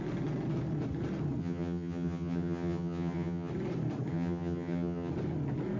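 Loud open-exhaust four-stroke drag-bike engine, a Honda Supra bored up to 200 cc with a big carburettor, idling roughly, its pitch wavering up and down.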